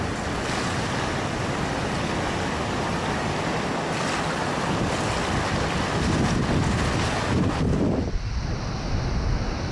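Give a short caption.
Ocean surf washing onto a sandy beach, a steady rush of breaking waves.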